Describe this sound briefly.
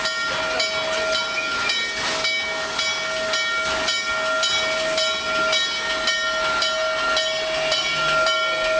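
Norfolk & Western No. 611, a Class J 4-8-4 steam locomotive, working past at low speed with steam hissing and a steady high ringing tone.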